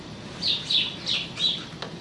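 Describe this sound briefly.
Small birds chirping: short high chirps in quick runs of two to four, over and over with short pauses, with a few faint taps between them.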